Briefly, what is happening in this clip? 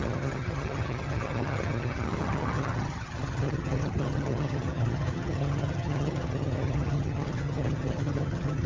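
ATV (quad bike) engine running under way on a gravel road, a steady low drone with tyre noise.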